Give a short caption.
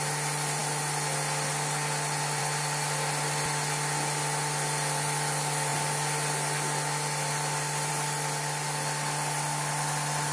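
Steady machine hum.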